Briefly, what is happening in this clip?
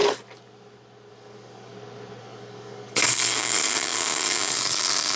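Miller Millermatic 180 MIG welder tack-welding a pipe onto thick steel with mixed shielding gas.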